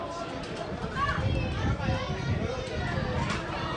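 Children's and spectators' voices calling out and shouting over one another at a youth football match, with no words standing out and one rising call about a second in.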